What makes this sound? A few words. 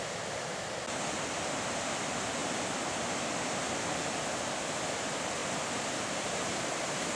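river rapids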